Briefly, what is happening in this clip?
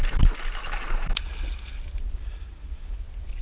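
Water splashing and churning as a hooked muskie thrashes at the surface beside a kayak.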